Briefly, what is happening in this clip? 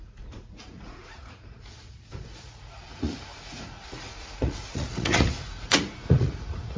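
A window handle being turned and the casement window pulled open.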